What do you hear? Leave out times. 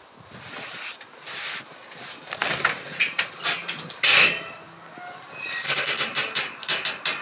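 Box trailer's hard lid being unlatched and lifted.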